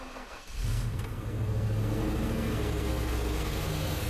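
1995 GMC Suburban's 5.7-litre TBI V8 running with its passenger-side valve cover off and the rocker arms exposed. It comes in abruptly, grows louder about a second in, then runs steadily.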